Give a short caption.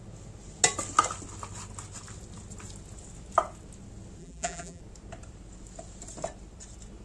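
Plastic spatula and scoop scraping and knocking against a glass mixing bowl and a plastic food-chopper bowl as pieces of fried chicken, bread and pepper are stirred and scooped in.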